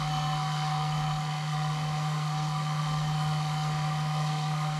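Rule 24-volt marine exhaust blower (3-inch inlet and outlet, 135 CFM) running steadily: a constant low hum and a fainter higher whine over the rush of moving air.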